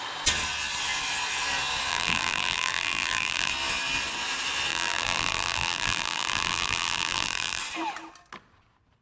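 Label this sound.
circular saw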